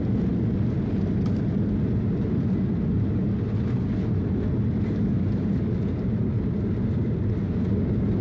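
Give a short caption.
A jet airliner on its landing roll, heard from inside the cabin.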